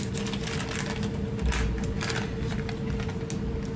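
Plastic bag crinkling and crackling in irregular bursts as it is handled and opened, with a low thump about one and a half seconds in. A steady faint hum runs underneath.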